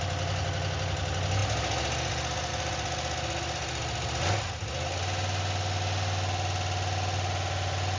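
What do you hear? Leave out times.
Carbureted iron-block 5.3 L LM7 V8 with a mild BTR Stage 2 truck cam, just fired up on a run stand and running through headers and mufflers, held at a raised speed by hand at the carburetor.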